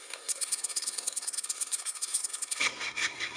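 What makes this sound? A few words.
rasp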